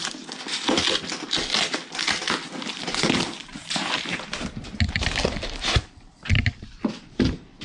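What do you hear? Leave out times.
Cardboard parcel being opened by hand with scissors: packing tape cut and torn, card flaps crinkling and rubbing, amid irregular knocks and scrapes.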